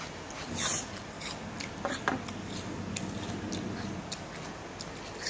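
Chewing a bite of crisp pear: irregular crisp crunches and small clicks, with a couple of louder crunches about a half and two seconds in.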